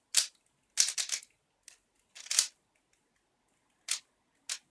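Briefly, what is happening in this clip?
3x3 speed cube being turned by hand: plastic layers clacking in quick runs of turns, with short pauses between the runs.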